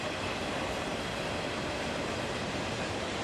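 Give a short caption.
Intermodal freight train cars rolling past: a loud, steady rumble of steel wheels on the rails.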